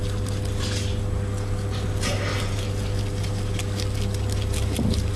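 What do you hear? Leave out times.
Rabbits munching fodder: irregular crisp crunching and rustling clicks from their chewing and from the feed being moved, over a steady low hum.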